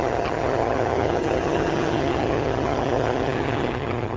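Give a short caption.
Engine of a Subaru Outback Wilderness, a 2.4-litre turbocharged flat-four, working under load as the car climbs a steep, loose dirt hill.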